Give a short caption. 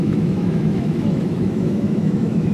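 Boeing 737-500 cabin noise on final approach, heard from a seat over the wing: the steady, even sound of the CFM56-3 turbofan engines and the airflow.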